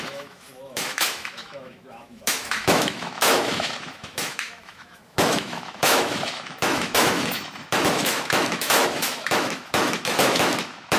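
AR-15 rifle with a Bison Armory 6.8 SPC upper firing a long string of shots in quick succession, at times two or three a second. Each shot is followed by a short echo.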